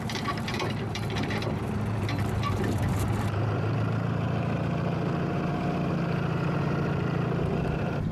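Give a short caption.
A boat's motor running steadily.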